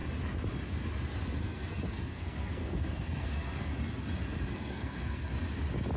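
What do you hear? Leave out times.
Freight train of covered hopper cars rolling past close by: a steady low rumble of steel wheels on rail with scattered clacks.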